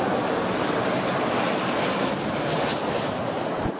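Jet engines of an Airbus A320neo on final approach passing overhead, a steady loud roar that drops away suddenly near the end.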